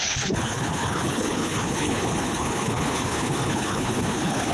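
Storm wind in wet foliage for under a second, ending with a short knock. Then a steady rushing roar from a swollen, fast-flowing floodwater river.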